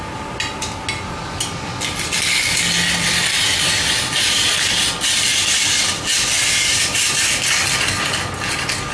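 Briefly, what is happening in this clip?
Metal rotary drum grater being hand-cranked through a carrot.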